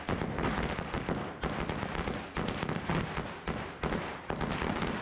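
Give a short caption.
Firecrackers going off.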